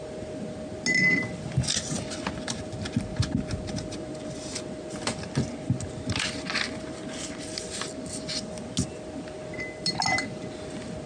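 Scattered light knocks and taps of small hard objects, with two short ringing clinks like glass or ceramic being struck, one about a second in and a louder one near the end, over a faint steady hum.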